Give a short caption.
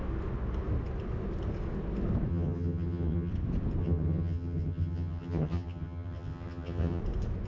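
City street traffic heard from a moving bicycle: cars passing, with a steady low rumble of wind and road noise on a GoPro action camera's microphone and scattered small clicks.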